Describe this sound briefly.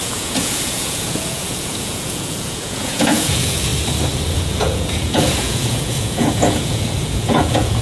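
Vinegar-marinated pork sizzling on a charcoal grill as pieces are laid on the hot grate, a steady hiss. Several sharp clinks of a metal fork against the grill grate.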